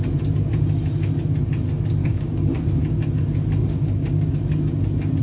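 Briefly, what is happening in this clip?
Steady low rumble of a VL10U electric locomotive under way, heard in its cab, with faint regular ticks from the wheels on the track.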